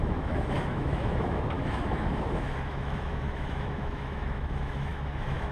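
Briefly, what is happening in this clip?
Outboard motor of a small fishing boat running steadily under way, a low hum under the rush of water along the hull and wake. Wind buffets the microphone throughout.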